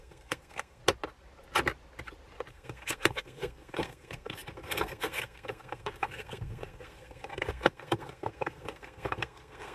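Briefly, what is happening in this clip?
Cardboard retail box being opened and unpacked by hand: irregular rustling, scraping and clicking of the cardboard, the pulp tray and the plastic-bagged parts inside.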